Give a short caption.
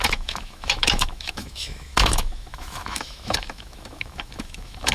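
Metal shifter cover plate and rubber gear-lever boot being worked up and off over a manual car's gear lever: a run of light clicks and rattles.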